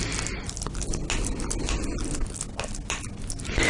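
Metal spoon stirring a thick cream in a glass bowl: faint, uneven scraping with scattered light clicks of the spoon against the glass.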